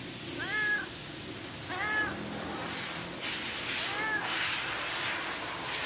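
Ginger tabby cat meowing for food: four short meows, each rising then falling in pitch, a second or two apart, the last about four and a half seconds in. A faint hiss sits in the background in the second half.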